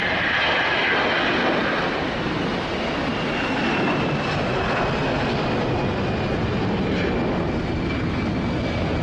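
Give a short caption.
Airbus A320 jet engines at take-off power, loud and steady, with a high whine that slowly falls in pitch.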